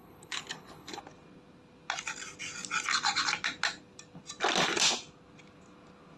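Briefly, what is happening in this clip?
Metal-tipped tool scraping and chipping pressed blush powder out of a plastic makeup palette, in several scratchy bursts with small clicks and taps between them.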